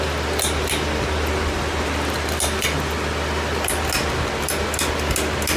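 Pull-chain switch of a Harbor Breeze Centreville ceiling fan clicking about ten times, mostly in quick pairs, over the steady low hum of the running fan motor.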